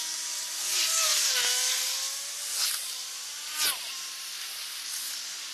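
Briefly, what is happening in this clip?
Sped-up road traffic: passing vehicles turned into quick rising and falling whines, with several short noisy whooshes as they go by.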